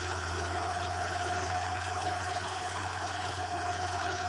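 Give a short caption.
Bulldozer's diesel engine running steadily while pushing dirt fill, with a strong low drone.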